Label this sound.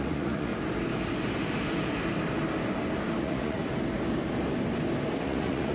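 jet engine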